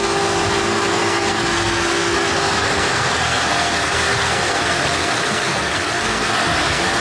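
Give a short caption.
Table saw motor running steadily at speed, spinning a thick paper disc fitted in place of the steel blade, with no cutting yet.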